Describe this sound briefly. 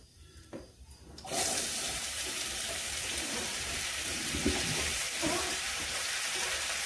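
Chopped raw mango dropped into hot oil in a kadhai.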